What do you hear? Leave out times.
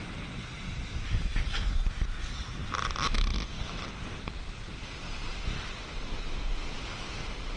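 Water rushing and spraying along the hull of a fast-running aluminium passenger boat, with heavy wind buffeting on the microphone.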